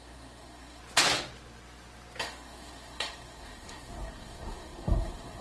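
A loud, sharp bang with a ringing tail about half a second in, then two fainter knocks, followed by low thumps and shuffling.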